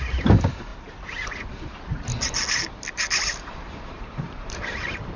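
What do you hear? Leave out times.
Rubbing and bumping handling noise over a low rumble.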